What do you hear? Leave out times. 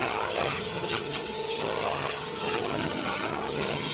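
Devil X360 electric RC helicopter flying light 3D manoeuvres: a steady rotor drone with a high motor whine on top, its pitch repeatedly rising and falling as the model swoops and turns.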